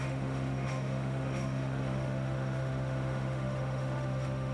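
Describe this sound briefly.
Engine of a mobile boat hoist running steadily at raised revs while it lifts a canal boat in slings.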